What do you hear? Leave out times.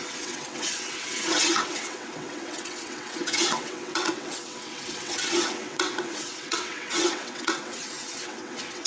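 A metal spoon scraping and knocking against an aluminium pot while stirring tomatoes and green chillies into hot oil, with a faint frying sizzle underneath.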